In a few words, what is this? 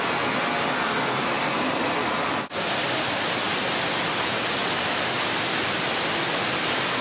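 waterfall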